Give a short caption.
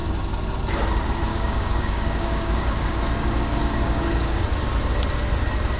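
Engine of the machine carrying the lifting forks running steadily under the lift, a deep even rumble.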